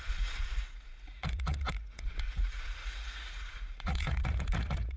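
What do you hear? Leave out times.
Skis carving turns on packed snow.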